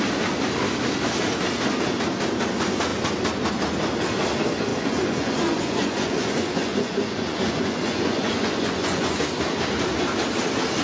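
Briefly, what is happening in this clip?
Freight train of covered hoppers and boxcars rolling past, a steady rumble with the rapid clicking of steel wheels over the rails.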